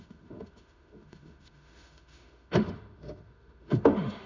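Metal clunks and knocks from a Lotus Elise S1's rear suspension being lowered, the upright dropping away from the upper wishbone's ball joint. Two louder clunks come a little past the middle and near the end, the second ringing briefly.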